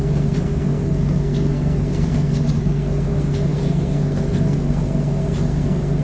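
Steady low machine hum with a few faint light ticks.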